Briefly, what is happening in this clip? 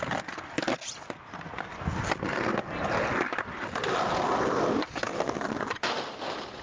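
Skateboards rolling on asphalt and concrete, with repeated sharp pops, clacks and landing slaps of the boards as flip tricks are tried.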